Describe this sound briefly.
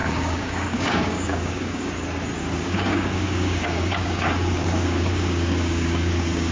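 Komatsu PC210 excavator's diesel engine running steadily under hydraulic load through a dig-and-load cycle.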